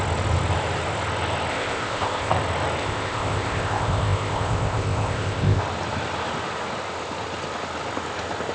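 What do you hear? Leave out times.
A steady low outdoor rumble.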